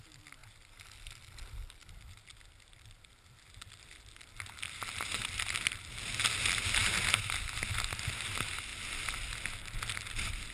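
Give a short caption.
Skis running through deep powder snow.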